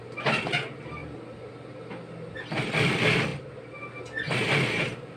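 Juki industrial sewing machine stitching in three short runs, the second the longest, with a steady motor hum between them.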